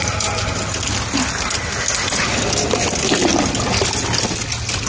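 African elephant chewing thorny branches up close: irregular crackling and crunching of twigs and thorns between the molars, with wet mouth sounds from the saliva that softens the thorns.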